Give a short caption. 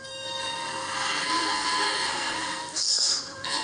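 Tamiya CR-01 RC crawler's brushed electric motor and geared drivetrain running at crawling speed: a steady whine on fixed pitches. Three short, louder high-pitched buzzes come from its four-wheel-steering servos as they turn the wheels.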